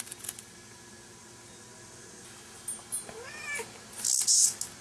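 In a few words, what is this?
cicada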